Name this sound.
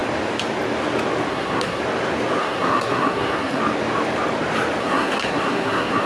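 screwdriver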